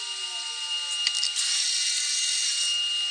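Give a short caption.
A metal lathe runs with a steady whine while turning and knurling an aluminium part, in several stretches that start and stop abruptly.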